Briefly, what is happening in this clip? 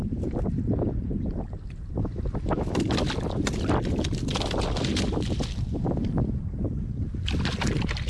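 Strong wind buffeting the microphone aboard a fishing kayak, a steady low rumble throughout, with irregular clicks and rustles from a landing net, rod and fish being handled.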